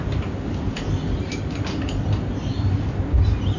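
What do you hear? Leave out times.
Ratchet and socket running the rear main cap bolts of a Ford 351 Cleveland down by hand. It gives scattered light metal clicks, about ten spread irregularly, as the bolts are snugged toward seated before torquing. A low steady hum lies underneath.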